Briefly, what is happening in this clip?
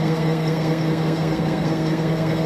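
SCMI Assembla E case clamp's drive running with a steady, even hum as its upper pressure beam travels upward.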